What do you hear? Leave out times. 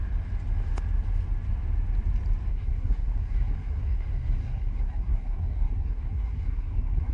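Large container ship under way, its engines a steady low rumble across the water, mixed with wind buffeting the microphone.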